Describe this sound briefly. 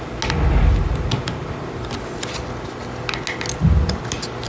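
Small plastic clicks and taps as custom minifigures are handled and set on a plastic baseplate.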